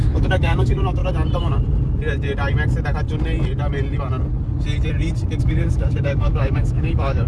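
Steady low rumble of road and engine noise inside a moving car's cabin, with a man's voice talking over it.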